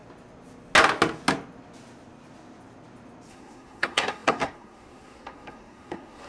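Two short bursts of clatter, each several hard knocks in quick succession, about three seconds apart; the first is the loudest, and a few faint ticks follow near the end.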